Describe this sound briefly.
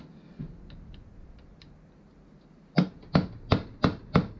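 A mallet striking the handle of a screwdriver held in a stuck screw on a Derbi engine's clutch, to break the screw loose.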